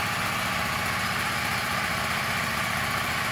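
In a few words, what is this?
motorcycle engine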